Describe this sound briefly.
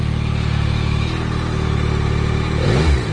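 Yamaha Tracer 9 GT's 890 cc inline-three engine idling steadily in neutral.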